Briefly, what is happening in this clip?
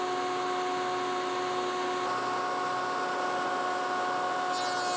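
Spindle shaper running steadily, with three short bursts of cutting noise spread through as door rail ends on a coping sled are fed past the cutter to cut the cope profile.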